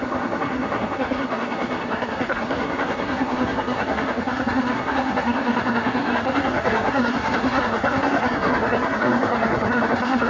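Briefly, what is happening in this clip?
Southern Railway Schools-class 4-4-0 No. 30925, a three-cylinder steam locomotive, working a passenger train under steam. The sound of its exhaust and running gear grows steadily louder as it approaches.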